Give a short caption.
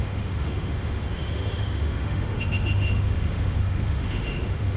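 Outdoor ambience of distant road traffic: a steady low rumble, with a few short high-pitched tones, like faint horn toots, scattered through it.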